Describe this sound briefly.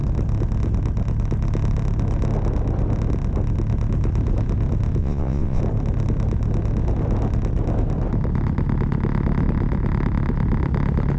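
An Albin Vega sailboat's engine running steadily while motoring, a constant drone with a steady hiss over it.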